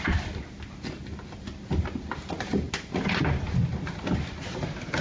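Plastic film being peeled off the inner panel of a Mitsubishi Outlander's door, crinkling and tearing away in irregular rustles and small snaps, loudest about three seconds in.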